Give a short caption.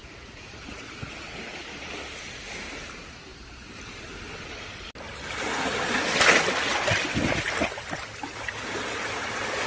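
Sea waves breaking on the beach.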